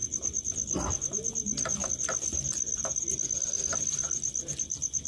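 A cricket chirping steadily, a high trill in even rapid pulses that never stops. Over it come short clicks and smacks of chewing, from people eating rice and egg curry with their hands.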